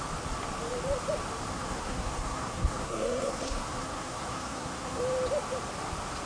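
A bird calling in the distance: a short, low hoot with a slight upturn at its end, repeated four times about two seconds apart. There is a faint steady high hum behind it and a single sharp click near the end.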